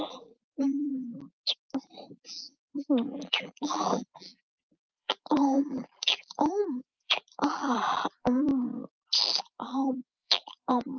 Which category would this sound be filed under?
Speech > Solo speech